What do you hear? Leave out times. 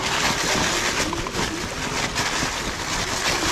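Fat tyres of an electric bike rolling over dry fallen leaves and dirt: a steady crunching rustle with occasional knocks from rocks and bumps.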